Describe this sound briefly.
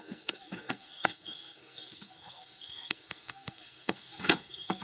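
Wooden spatula scraping and knocking against a nonstick frying pan many times while stirring frying shrimp, green onion and cracked pepper, over a steady low sizzle.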